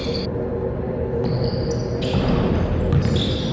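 Basketball game on a hardwood gym floor: sneakers squeaking in several short, high squeals and a basketball bouncing, with the echo of a large gym.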